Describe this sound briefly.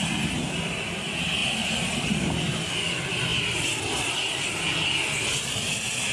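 Two faint clicks.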